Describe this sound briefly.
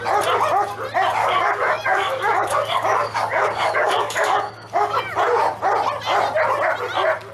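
Dogs barking and yipping without a break, the calls crowding one another.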